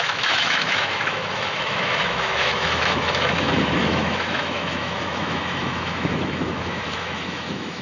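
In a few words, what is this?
combine harvester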